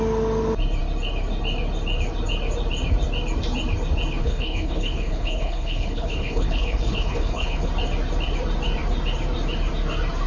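A steady humming tone that stops about half a second in, then a rhythmic high-pitched chirping, about three chirps a second, over the low rumble of the mobile crane's engine running.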